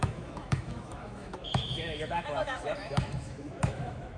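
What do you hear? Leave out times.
Indoor volleyball play in a gym.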